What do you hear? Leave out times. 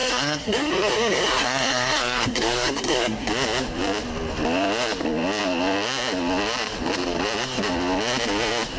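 2003 KTM 250 SX two-stroke single-cylinder motocross engine, revved up and let fall again and again, its pitch climbing and dropping with each throttle and gear change.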